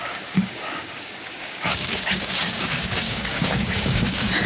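A dog making a couple of brief high sounds. From about two seconds in, footsteps and paws rustle and crunch through dry fallen leaves on a wooden trail.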